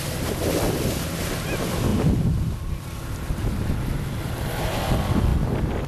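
Wind buffeting the microphone and water rushing and splashing as a small inflatable boat with a 25 hp Yamaha outboard runs across choppy water. The sound changes abruptly about two and a half seconds in and again near the end.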